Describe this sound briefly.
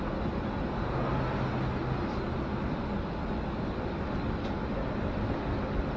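Steady low rumble of a city bus's engine and running gear, heard from inside the passenger cabin.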